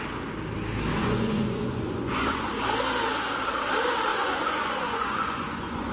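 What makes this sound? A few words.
paint mixer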